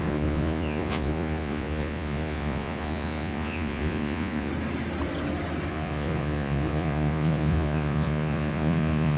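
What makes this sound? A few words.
engine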